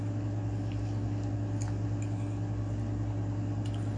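Steady low electrical hum, with a few faint clicks and scrapes of a metal fork against a plate as food is scooped up.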